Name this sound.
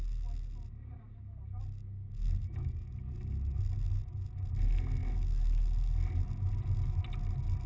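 car engine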